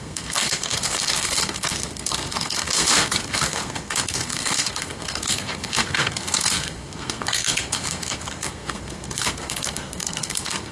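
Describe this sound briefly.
Crumpled aluminium foil crinkling in the hands in irregular crackles, mixed with sticky vinyl scraps being picked and peeled off the backing during weeding.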